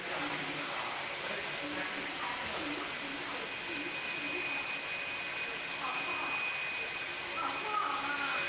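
UV LED flatbed printer running as it prints, a steady airy whoosh like a blower or fan. A thin high whine joins about four seconds in.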